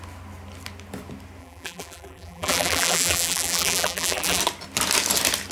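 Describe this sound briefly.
Clear plastic Lego parts bag crinkling as it is opened and handled, with small plastic bricks clicking and clattering onto a wooden table.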